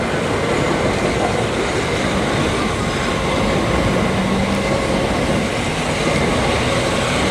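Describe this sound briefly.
Class 387 Electrostar electric multiple unit running past on the tracks below, a steady rumble of wheels on rail with humming tones from the train.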